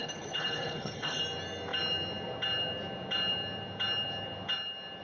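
An NJ Transit train's warning bell ringing steadily as it pulls into the station, one strike about every 0.7 seconds. The train's low engine hum runs underneath.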